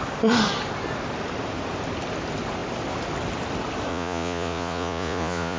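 Water rushing steadily along a water-ride channel around the moving boat. A brief voice-like sound about half a second in.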